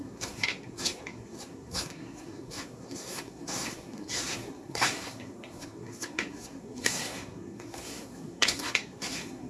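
Plastic spatula stirring muffin mix with chocolate chips in a plastic mixing bowl: faint, irregular scrapes and rustles, several a second.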